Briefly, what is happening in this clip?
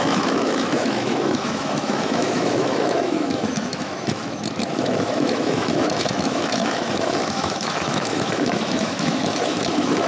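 Model train running along the layout, heard from on board: a steady motor whir with the wheels clicking over rail joints.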